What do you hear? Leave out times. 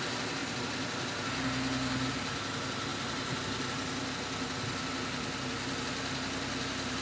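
Heavy diesel engine running steadily under a crane lift.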